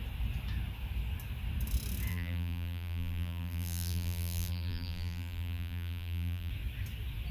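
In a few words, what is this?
fishing reel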